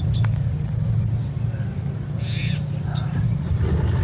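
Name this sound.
rumble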